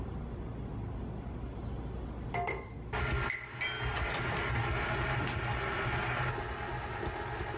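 A couple of knocks and a sharp click, then a KitchenAid tilt-head stand mixer's motor starts and runs with a steady whine as the flat beater creams butter and sugar. Its level drops a little about six and a half seconds in.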